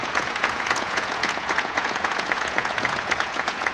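Large audience applauding: dense, steady clapping of many hands.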